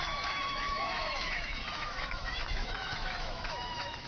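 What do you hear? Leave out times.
Shouts and calls from soccer players and coaches across the field, short calls coming again and again.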